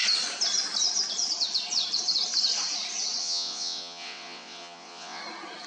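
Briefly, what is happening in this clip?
Common chiffchaff singing.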